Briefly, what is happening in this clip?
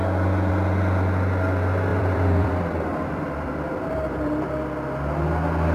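Backhoe loader's engine running as the machine moves, its revs rising and falling several times.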